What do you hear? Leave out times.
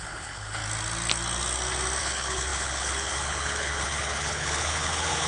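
Kubota M6040 SU tractor's four-cylinder diesel engine running steadily under load while pulling a disc plough through dry ground.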